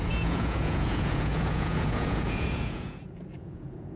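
Busy road traffic: a dense, steady rush of car and motorbike engines and tyres, with two short high beeps. A little after three seconds it drops sharply to a quieter low hum.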